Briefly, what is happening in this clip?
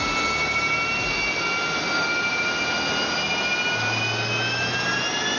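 2009 Subaru WRX's turbocharged flat-four making full-throttle pulls on a chassis dyno in fourth gear.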